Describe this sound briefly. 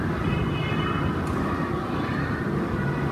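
Classroom background noise: a steady low rumble with faint, far-off voices.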